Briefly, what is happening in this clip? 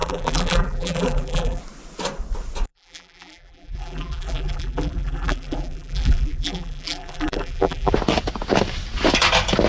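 Hand saw cutting firewood into kindling, in rapid repeated back-and-forth strokes.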